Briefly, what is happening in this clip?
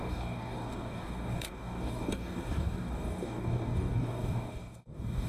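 Steady low hum of the sportfishing boat's engine.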